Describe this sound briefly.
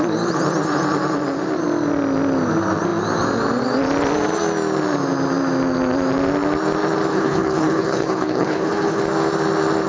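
Brushless motors of a micro quadcopter (18-11 2000 kV motors with 5030 Gemfan propellers) whining, heard from on board. The pitch dips and climbs again and again as the throttle changes during the flight.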